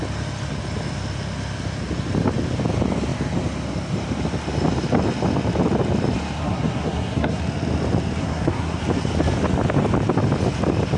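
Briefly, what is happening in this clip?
A small motorcycle being ridden along a road: the engine runs steadily under a rush of wind buffeting the microphone.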